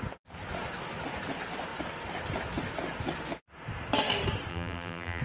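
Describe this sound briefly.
Steel spoon beating thick dhokla batter in a steel bowl: wet slopping with light clinks of spoon against metal, cut off briefly a few times.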